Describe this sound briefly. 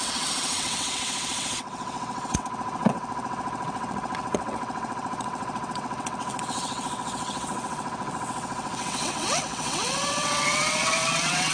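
Plastic welding machine running with a steady high hum.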